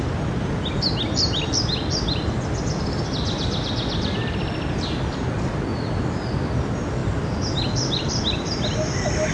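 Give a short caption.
Mountain stream rushing steadily over rocks, with forest songbirds singing over it.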